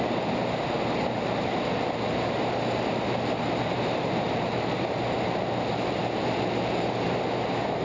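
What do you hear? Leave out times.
Light aircraft in flight: a steady engine drone with rushing airflow noise, unchanging throughout.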